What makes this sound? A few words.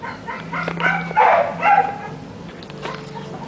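animal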